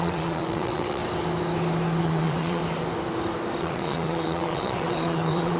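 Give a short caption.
A steady low mechanical drone with a hum that fades in and out, under a high, evenly pulsing insect trill.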